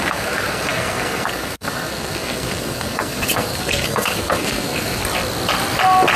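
Table tennis rally: a celluloid-type ball clicking sharply off the bats and table several times a second, over the hum of a large arena hall. Near the end the hall noise swells briefly as the crowd reacts.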